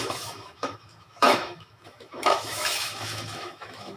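Handling noise from a Brother JA1450NT sewing machine's plastic body as it is lifted and turned over by hand. There is one sharp knock about one and a half seconds in, and bumping and rubbing before and after it.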